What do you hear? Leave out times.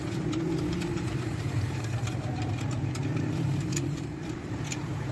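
An engine running steadily with a low, slightly wavering drone, and scattered light metallic clicks from a spanner turning a nut.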